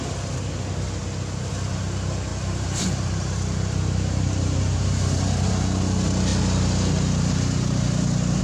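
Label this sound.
vehicle engine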